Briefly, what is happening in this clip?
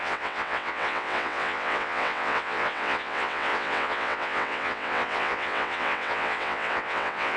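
Large audience applauding in a long, steady round of clapping.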